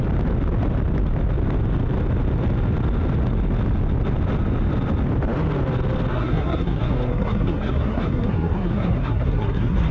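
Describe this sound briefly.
Formel Easter single-seater race car's engine running hard, heard from the cockpit under heavy wind buffeting on the microphone.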